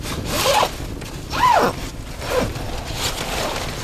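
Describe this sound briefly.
A zipper pulled in several short strokes, each rising and falling in pitch.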